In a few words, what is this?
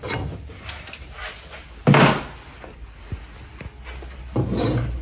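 cordless drill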